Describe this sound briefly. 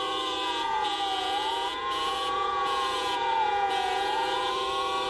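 Many taxi car horns held down together in a continuous blare of several pitches at once, from a slow-moving taxi procession.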